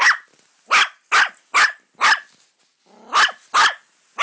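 A Yorkie-Maltese puppy barking: about eight short, high-pitched yaps, in two quick runs with a brief pause just past the middle.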